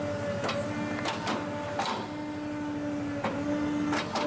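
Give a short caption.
BrikStar 200-16 hydraulic briquetting press running.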